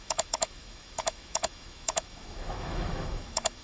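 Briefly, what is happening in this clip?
Sparse clicks from a computer mouse and keyboard while letter spacing is adjusted in layout software: about a dozen irregular clicks, some in quick pairs.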